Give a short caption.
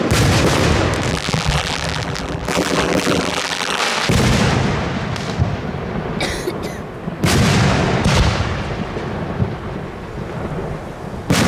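Aerial fireworks shells launching and bursting one after another.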